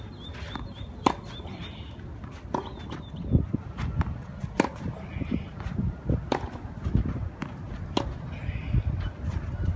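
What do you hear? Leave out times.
A tennis rally.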